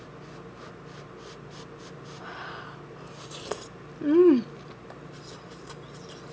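Person blowing softly on a spoonful of hot kimchi stew, with faint mouth clicks, then a short hummed "mm" that rises and falls about halfway through, the loudest sound.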